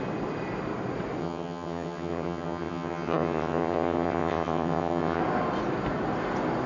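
Distant aerial firework shell bursting: one sharp bang about three seconds in, over a steady background noise.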